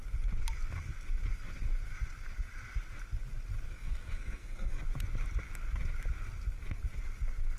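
Wind buffeting a camera microphone on a descending Specialized mountain bike, over the steady rolling noise of its tyres on dirt singletrack. A few sharp knocks and rattles come through as the bike jolts over bumps.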